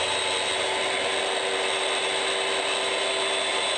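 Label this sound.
circular saw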